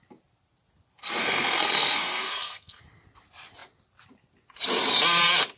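DEWALT 20V MAX brushless compact cordless drill boring through a wooden retaining-wall timber in two bursts: a run of about a second and a half, then a shorter, louder one near the end.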